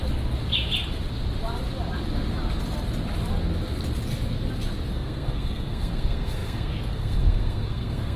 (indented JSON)
{
  "title": "通梁古榕, Baisha Township - Below the ancient banyan",
  "date": "2014-10-22 16:32:00",
  "description": "In front of the temple, Below the ancient banyan, Wind, Traffic Sound",
  "latitude": "23.66",
  "longitude": "119.56",
  "altitude": "11",
  "timezone": "Asia/Taipei"
}